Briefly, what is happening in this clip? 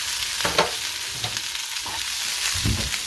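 Spaghetti, broccolini and bacon sizzling steadily in oil in a frying pan as the pasta heats through, with a few sharp clicks and knocks from metal tongs tossing it in the pan.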